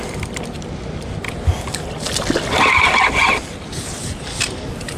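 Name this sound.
water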